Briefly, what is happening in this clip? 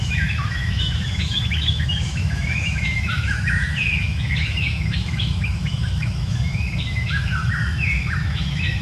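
Birds chirping in a continual stream of short, quick calls that sweep up and down in pitch, over a steady low rumble.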